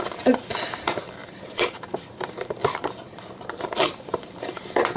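Packaging of a boxed die-cast model car being worked open by hand: irregular clicks, crinkling and scraping, with the loudest snap about five seconds in.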